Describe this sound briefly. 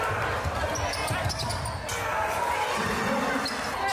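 Live game sound in a gymnasium: a basketball bouncing on the hardwood court as it is dribbled, with spectators' voices echoing through the hall.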